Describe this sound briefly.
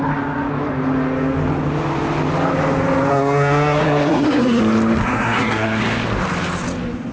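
Track cars' engines passing through a circuit corner. A yellow Porsche 718 Cayman's engine climbs in pitch as it comes on.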